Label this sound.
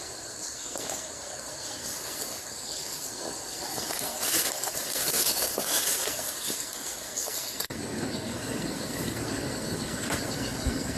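outdoor ambience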